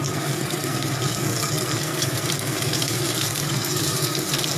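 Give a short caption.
Battered shrimp deep-frying in oil in a wok: a steady sizzle with scattered small crackles, over a steady low hum.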